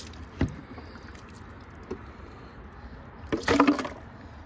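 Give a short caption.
Black plastic lid of a bucket being twisted and pulled off, plastic scraping and rubbing with rainwater splashing on top of the lid.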